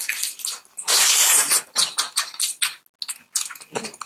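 Wet, sticky squishes and clicks of a bare hand kneading rice with mashed potato and dal on a plate, in short irregular strokes, with one longer, louder squish about half a second in.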